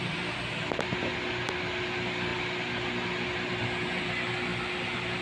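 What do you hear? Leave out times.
Electric stand fan running with a steady whir and low hum.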